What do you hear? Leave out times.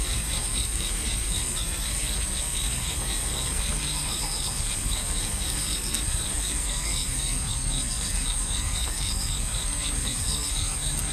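Crickets and other insects calling in a chorus: a steady high-pitched drone and a fast, even pulsing trill.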